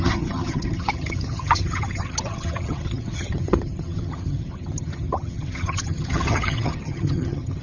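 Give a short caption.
Water dripping and lapping in shallow water as a wet nylon gill net is handled and fish are worked free of it, with scattered small clicks and splashes over a low steady rumble.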